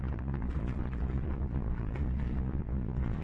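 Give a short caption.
Ride in a moving train coach with the window open: wind rushing past and the wheels clattering over the track, with frequent sharp clicks.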